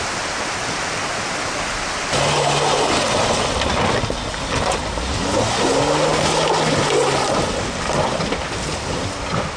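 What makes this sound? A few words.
car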